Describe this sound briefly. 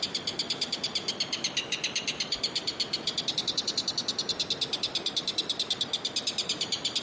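A high, rasping animal call made of rapid, evenly spaced pulses, kept up without a break at a steady rate.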